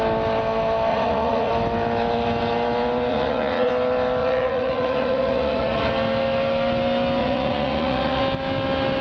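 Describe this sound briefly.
Yamaha FZ6's inline-four engine running at highway cruising speed, its note mostly steady with slow rises and falls in pitch as the throttle changes, under a rush of wind noise.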